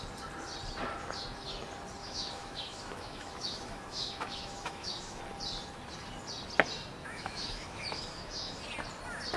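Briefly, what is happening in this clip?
Park ambience with birds chirping and calling.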